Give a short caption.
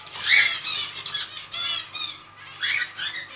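Zebra finches calling in a colony aviary: a busy, irregular run of short, sharp calls from several birds, a few of them louder than the rest.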